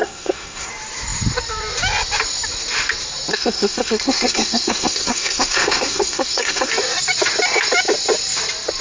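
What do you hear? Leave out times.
Rooster and hen clucking in short runs while pecking feed, with sharp taps of beaks on the feed tub scattered throughout, over a steady high hiss.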